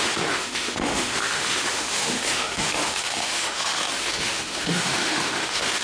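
Plastic stretch wrap crinkling and crackling as it is pulled and torn off a large shipping crate by hand.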